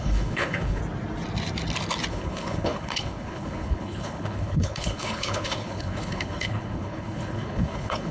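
Scattered light clinks and knocks of a metal spoon against a jar and a stainless steel pot as palm sugar is scooped out and dropped in, with a dull thump about halfway. A steady low hum runs underneath.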